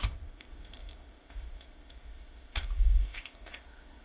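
Clicks of a computer mouse and keyboard while editing a drawing. The clicks come in two short clusters, just after the start and about three seconds in, with dull thumps on the desk; the loudest comes about three seconds in.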